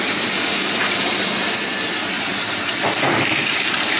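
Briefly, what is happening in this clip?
Steady rush of running water with a low, even hum beneath it, broken by a few short, sharp clicks.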